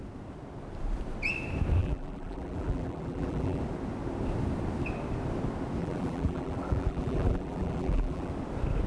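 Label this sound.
microphone rustle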